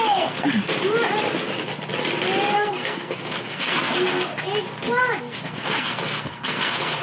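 A toddler's voice babbling and making short high-pitched sounds, with wrapping paper rustling now and then.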